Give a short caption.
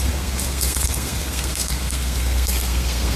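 A kitten playing with a toy mouse on a string over dry leaves and dirt: scattered light ticks and short crinkly rustles, with a steady low hum underneath.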